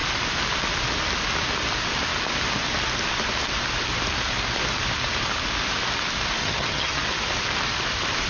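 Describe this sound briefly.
Heavy, steady rain pouring down: a dense, even hiss, with a few sharper taps of single drops here and there.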